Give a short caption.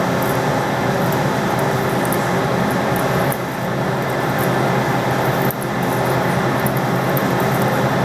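Metal lathe running while a form tool cuts a concave radius into the spinning workpiece: a steady drone of motor and gearing mixed with cutting noise.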